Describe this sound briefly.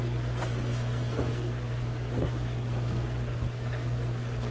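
Cardboard shipping box and styrofoam fish cooler being opened and handled: scattered knocks, taps and scrapes.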